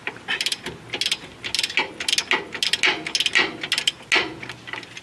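Long-handled socket ratchet turning a bolt on a car's front spindle: quick runs of pawl clicks on each return stroke, repeated every second or less.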